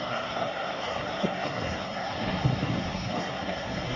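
Panavia Tornado jets' Turbo-Union RB199 turbofans running at low power on the ground: a steady rushing jet noise with a high whine held on top.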